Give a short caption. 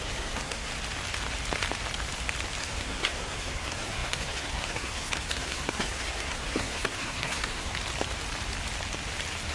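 Gentle autumn rain falling steadily: an even hiss with many separate drops pattering close by, over a faint low rumble.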